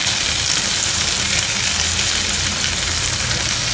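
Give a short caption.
Chicken and vegetables in sauce sizzling steadily in a nonstick frying pan over a high flame.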